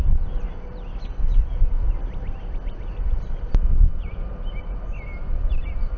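Birds chirping over an uneven low rumble, with a single sharp click about three and a half seconds in.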